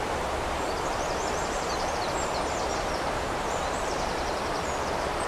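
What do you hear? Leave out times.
Steady rushing of river water, with small birds chirping and singing in short, high phrases at intervals throughout.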